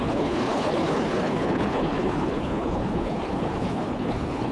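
Ocean surf washing up the beach, waves breaking and foam rushing over the sand in a steady wash, with wind buffeting the microphone.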